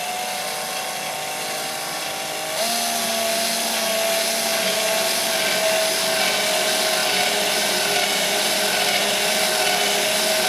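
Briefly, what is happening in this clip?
Cordless drill driver turning a spiral combination drill-tap-countersink bit through acrylic sheet, cutting an M3 thread.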